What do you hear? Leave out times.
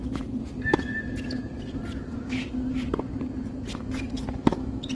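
Tennis ball struck back and forth by rackets in a rally.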